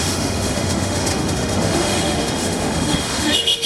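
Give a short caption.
Road and engine noise from riding in an auto rickshaw through city traffic.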